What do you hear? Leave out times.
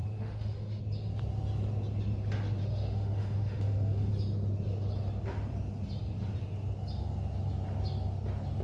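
A steady low rumble, with small birds chirping in many short, repeated calls over it.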